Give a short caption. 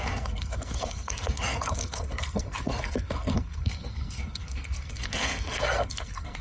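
A dog eating from a plastic plate: faint, irregular chewing and crunching with scattered short clicks, no steady rhythm.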